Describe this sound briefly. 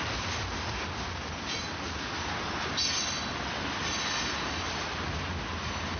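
Freight train of tank cars rolling past close by: a steady rumble of steel wheels on the rails.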